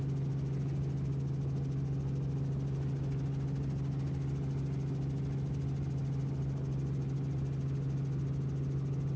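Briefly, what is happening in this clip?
Helicopter's engine and rotor heard from inside the cabin during lift-off and climb-out: a steady drone with a strong low hum that holds the same pitch and level throughout.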